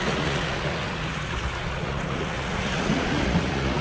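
Sailboat's inboard engine running steadily at low revs, a constant low hum, with water rushing along the hull and bow.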